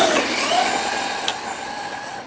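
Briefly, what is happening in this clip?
Traxxas X-Maxx RC monster truck's brushless electric motor whining as it accelerates hard away on 6S LiPo power.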